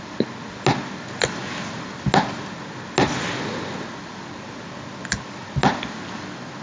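Computer mouse clicking: about eight sharp, separate clicks at uneven intervals, some louder than others, over faint room tone.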